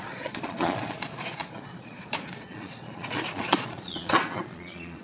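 Kitchen knife cutting through a stack of parathas on a metal plate, the blade scraping and clicking against the metal in irregular knocks, with a sharper knock near the end.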